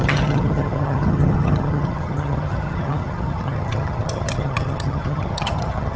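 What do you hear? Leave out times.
Open-air field ambience: a steady low rumble of outdoor noise with faint distant voices.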